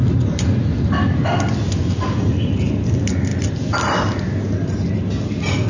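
Dry, papery egg case of a praying mantis (ootheca) crackling and clicking as it is cut with a knife and broken apart between the fingers, with a short louder rasp about three and a half seconds in, over a low steady rumble.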